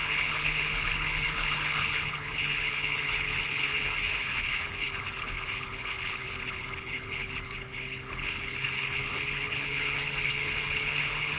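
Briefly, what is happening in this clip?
A vehicle engine pulling up through the gears.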